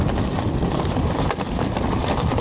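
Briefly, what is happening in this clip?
Mountain bike riding downhill over a trail thick with dry leaves: tyres crunching through the leaf litter and over rocks and roots, with the bike clattering and rattling on the bumps.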